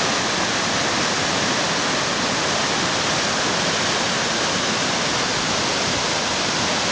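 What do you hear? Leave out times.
Tatsusawa Fudo Falls, a broad curtain waterfall, pouring onto rocks in its plunge pool: a steady, even rush of falling water.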